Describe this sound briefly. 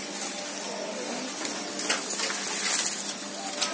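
Doves cooing over and over, low arching calls.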